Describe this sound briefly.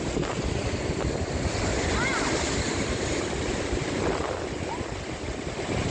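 Heavy cyclone swell breaking and washing over rocks on the shore.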